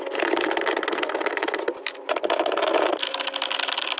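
A hand screwdriver with a T30 Torx bit backing screws out of a plastic door-pocket trim panel: a dense run of small clicks and scrapes from the bit and the turning screw, with a short lull about two seconds in.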